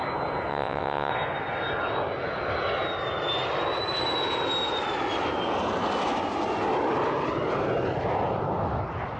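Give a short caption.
Mitsubishi F-2B fighter's single turbofan engine on landing approach: a loud jet roar with a high whine that slides down in pitch as the aircraft passes.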